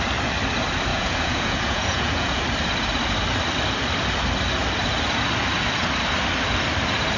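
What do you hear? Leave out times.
Water spilling over a curved concrete pond weir, a steady rushing noise, with one short knock late on.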